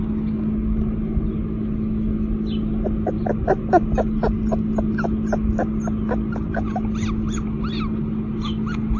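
Australian Shepherd puppy whimpering in a run of short, high squeaks, about three a second, starting a few seconds in and going on to the end.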